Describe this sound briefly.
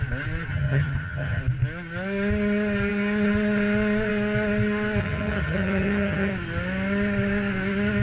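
KTM 85 two-stroke motocross bike engine revving hard while riding.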